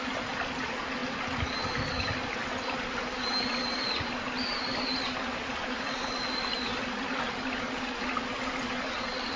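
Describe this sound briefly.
Outdoor nature ambience.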